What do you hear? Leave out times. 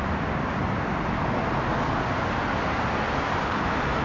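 Street traffic.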